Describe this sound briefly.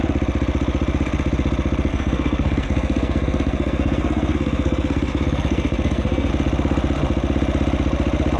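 Supermoto motorcycle engine running at low revs as it rolls along and idles, heard from the rider's position.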